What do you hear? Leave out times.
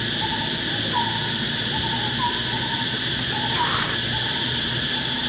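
Steady, high-pitched drone of insects.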